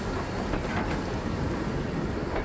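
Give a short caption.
Train of vintage passenger coaches rolling past behind a steam tank engine, with a steady rumble and a few sharp clicks as the wheels cross rail joints.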